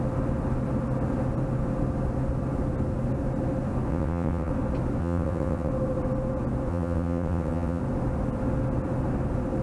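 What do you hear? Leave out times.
Car cruising at highway speed, heard from inside the cabin: a steady engine and tyre drone.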